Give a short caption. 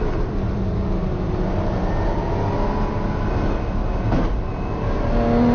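Lotus sports car's engine heard from inside the cabin at speed.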